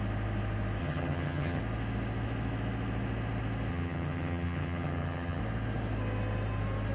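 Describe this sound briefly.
Engine of a JLG 600A articulating boom lift running steadily as the machine is driven around.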